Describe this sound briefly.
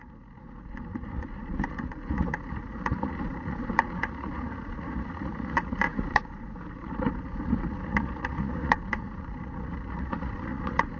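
Wind and road rumble on a bicycle-mounted camera's microphone as the bike rolls uphill.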